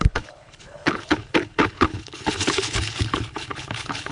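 Handling a plastic bucket of red-ant nest leaves: a quick run of sharp knocks and rustles, then a rustling hiss as the leaves and ants slide out while the bucket is tipped into a bucket of water.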